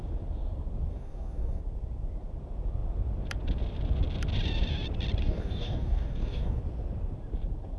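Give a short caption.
Wind rushing over the microphone of a camera carried through the air on a tandem paraglider flight: a steady loud rumble.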